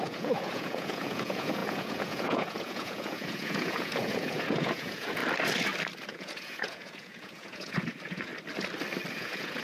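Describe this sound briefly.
Mountain bike riding fast down a rocky dirt trail: a steady rush of tyres on loose dirt and gravel, broken by frequent clatters and knocks as the bike rattles over bumps.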